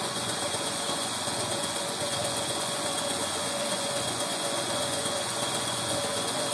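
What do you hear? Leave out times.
Large band saw running steadily, with a constant whine and no change in load; no cut is being made.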